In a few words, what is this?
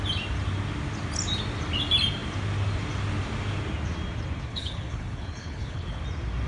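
magpie-robin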